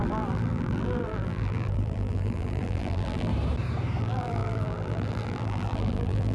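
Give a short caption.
Road traffic and wind on the microphone, a steady low rumble.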